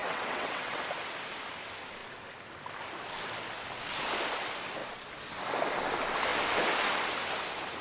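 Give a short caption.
Sea waves breaking and washing onto the shore.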